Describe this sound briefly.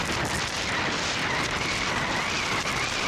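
Wind buffeting the microphone with road noise from a vehicle travelling along the road at steady speed, a constant loud rush with a faint wavering high whine running through it.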